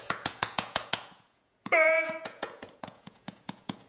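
Handheld pepper grinder being twisted, giving rapid ratcheting clicks about six or seven a second. There is a brief break, then a short high pitched tone about two seconds in.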